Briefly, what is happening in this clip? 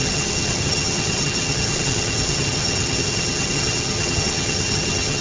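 Steady hiss and low hum of blank videotape playing after the recording has stopped, with a few faint steady tones.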